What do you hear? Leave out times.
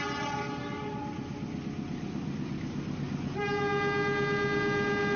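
Battery-powered toy steam train running on a plastic track, with a steady rattling whir of its motor and wheels.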